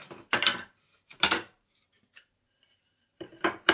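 Wooden frame strips knocking against each other and against a wooden workbench as they are handled and set down: three sharp knocks in the first second and a half, then a quick cluster of clacks near the end.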